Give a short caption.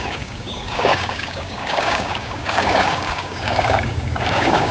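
Shallow muddy water splashing and sloshing in irregular strokes as a person wades and sweeps through it by hand.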